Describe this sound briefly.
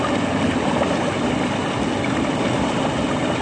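Water rushing steadily down a narrow concrete channel and through a fine mesh fishing net set across it.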